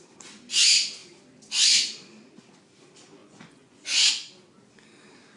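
Pet bird hollering three times: loud, harsh, hissy calls about half a second each, the last one after a gap of about two seconds.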